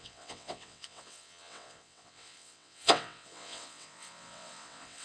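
Handling of a plastic drum: a few light knocks and clicks, then one sharp knock about three seconds in with a brief ring.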